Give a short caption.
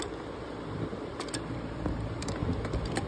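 Scattered, irregular light metallic clicks and taps of hand tools working on a bolt and metal bracket, over a steady low hum.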